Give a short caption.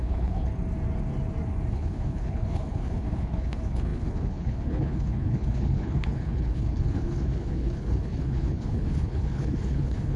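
Cruise ship's engines running with a steady low rumble and hum as it manoeuvres in the harbour.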